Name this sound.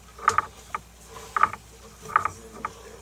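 camera reel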